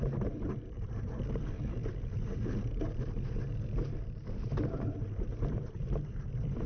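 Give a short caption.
Mountain bike riding fast down a rough dirt trail. A steady wind rumble on the camera microphone mixes with the rattle and knocks of the bike over bumps.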